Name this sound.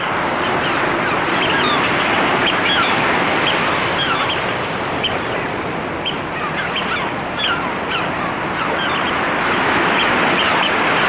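surf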